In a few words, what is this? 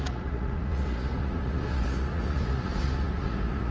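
machine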